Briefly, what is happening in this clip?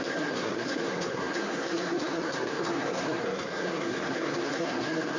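Large-format vinyl printer running steadily as printed decal vinyl feeds through.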